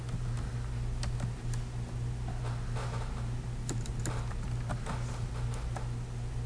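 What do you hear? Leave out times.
Computer keyboard being typed on: irregular key clicks in quick runs with short pauses. A steady low hum lies under the typing.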